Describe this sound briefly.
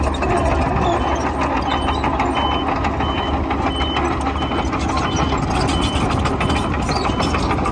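Diesel engine of a tracked earthmover running steadily while leveling soil.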